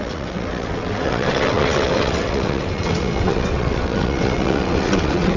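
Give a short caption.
Melbourne W-class trams running on street track: steel wheels rumbling and clacking on the rails.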